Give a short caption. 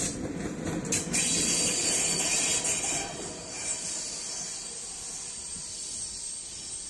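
Class 350 electric locomotive passing over the level crossing.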